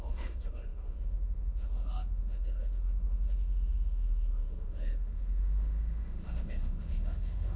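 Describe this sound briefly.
Steady low rumble of a tour coach's engine and road noise inside the passenger cabin, with faint voices.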